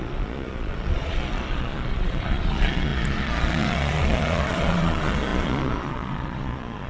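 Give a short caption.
City street traffic.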